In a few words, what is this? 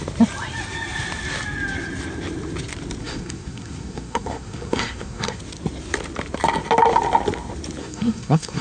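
puppy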